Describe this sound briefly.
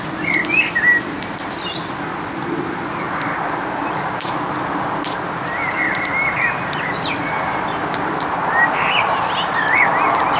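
Small birds chirping in short bursts, with a few sharp crackles now and then from a smouldering brush fire, over a steady outdoor background hiss.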